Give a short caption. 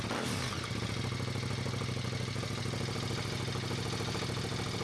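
KTM 1290 Super Duke R's 1301 cc V-twin idling steadily through an Akrapovic Evo exhaust with the baffle fitted.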